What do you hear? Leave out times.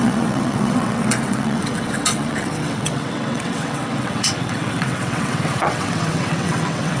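A motor vehicle's engine running, a steady low hum that slowly fades, with a few sharp clicks of a stick tapping against a small cup as a liquid is stirred.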